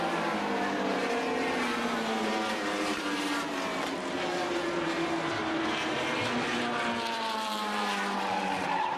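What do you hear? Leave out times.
Several four-cylinder dash-series race cars running at speed on a paved oval. Their engines rise and fall in pitch without pause as they pass and accelerate off the turns.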